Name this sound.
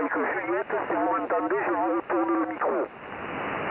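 radio receiver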